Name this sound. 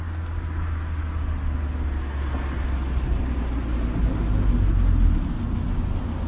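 vehicle engine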